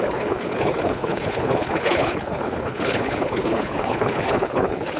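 Small motorbike engine running while riding along, with wind rushing over the microphone.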